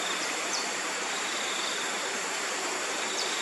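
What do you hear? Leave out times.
Tropical rainforest insects calling: a steady high hiss and constant high drone.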